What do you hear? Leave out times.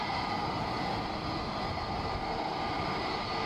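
Jet airliner engines running steadily: a whine of several steady tones over a loud rushing noise, slowly growing a little louder.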